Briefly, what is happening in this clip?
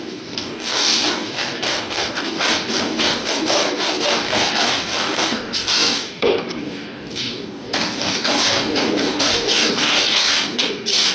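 Paintbrush scrubbing Gripper primer onto a pink foam board in runs of quick, scratchy strokes.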